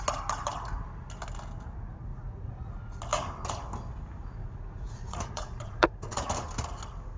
Sound effects > Objects / House appliances
Dây Chì Gõ Ống Thép Hình Chữ Nhật Dài 2 - Wire Hit Steel Pipe
Wire hit long metal pipe. Use iPhone 7 Plus smart phone 2025.12.30 17:03